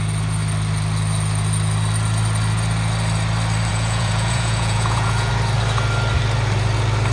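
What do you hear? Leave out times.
Farmall Cub tractor's small four-cylinder flathead engine running steadily at a low, even speed.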